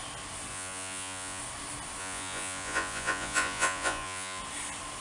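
Wooden mallet striking a chisel to carve a wooden printing block: about five sharp knocks in quick succession about halfway through, over a steady background hiss.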